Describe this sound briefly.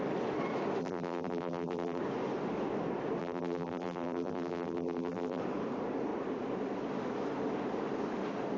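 Steady rushing wash of water.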